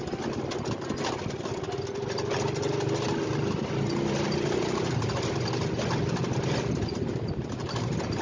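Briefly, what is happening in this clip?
Motorcycle engine running steadily at low riding speed, its pitch barely changing.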